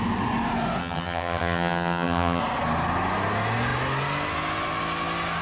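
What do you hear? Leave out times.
Toyota Mark II JZX100's straight-six idling.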